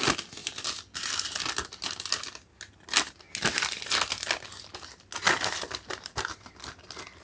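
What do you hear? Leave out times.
Paper takeaway bag crinkling and rustling as it is handled and opened by hand, in irregular crackly bursts.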